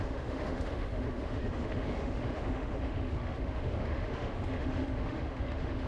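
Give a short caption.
Mountain bike rolling fast along a dirt track.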